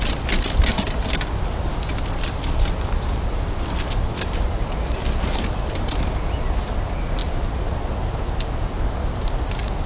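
Scattered light clicks and rustles of leather straps and buckles as a leather back quiver and arm guard are put on and adjusted, with a quick cluster of clicks about half a second in.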